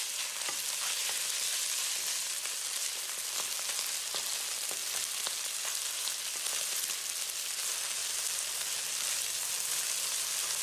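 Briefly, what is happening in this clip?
Beef cubes searing in hot oil in a wok, a steady frying sizzle, with occasional light clicks of a wooden spatula stirring them.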